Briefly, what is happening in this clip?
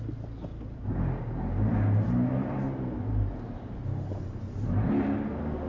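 Abarth 124 Spider's turbocharged four-cylinder engine through a Record Monza aftermarket exhaust, driven at low speed.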